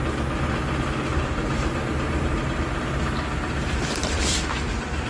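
Steady low background hum, with a couple of short crackles about three and a half seconds in as plastic packets of earrings and lashes are handled.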